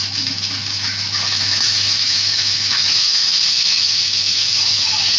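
Whole fish frying in hot oil in a nonstick pan: a steady sizzle that grows louder about two and a half seconds in, as the fish is turned over with a wooden spatula.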